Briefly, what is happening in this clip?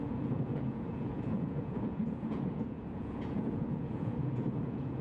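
E501 series electric train running steadily at speed, heard from inside the passenger car: continuous rolling noise with a faint steady whine and scattered clicks of the wheels over the rails.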